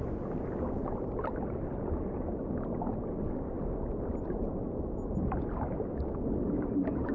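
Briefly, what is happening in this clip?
Deep underwater ocean rumble with a few brief whale calls gliding up and down.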